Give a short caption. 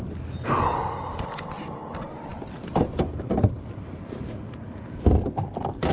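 Gear being handled on a plastic fishing kayak's deck.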